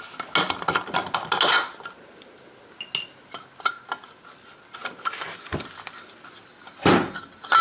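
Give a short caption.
Irregular metallic clinks, knocks and scrapes as a tube-amplifier power transformer's steel end-bell cover is worked loose and pulled off.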